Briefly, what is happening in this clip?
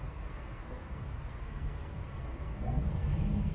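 Street traffic rumbling.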